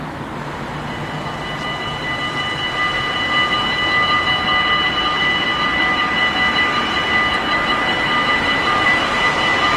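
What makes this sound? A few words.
crossing bells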